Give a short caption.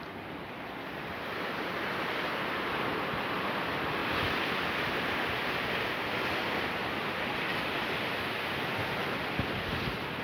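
Ocean surf washing over a rocky shore.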